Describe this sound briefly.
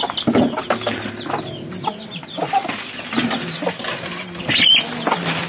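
Chickens clucking in short, irregular calls.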